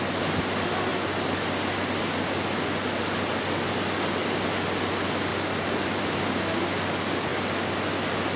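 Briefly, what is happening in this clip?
Steady rushing of a large waterfall, Maria Cristina Falls, with its white-water river below.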